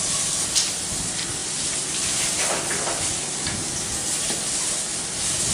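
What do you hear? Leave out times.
Steady hiss with a low hum, and a few soft clicks and scrapes from a spoon scooping sticky geplak mixture (coarsely grated coconut cooked with sugar) out of a pot.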